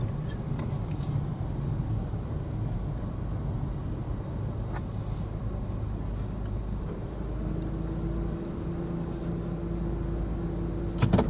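Car interior noise while driving slowly: a steady low engine and road rumble. About two-thirds through, a steady engine hum settles in, and a few sharp clicks come near the end.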